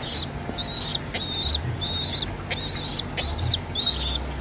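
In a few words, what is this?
pigeon chick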